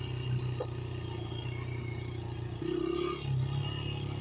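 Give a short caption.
Dirt bike engine running while being ridden over grass, steady, with a few brief louder surges.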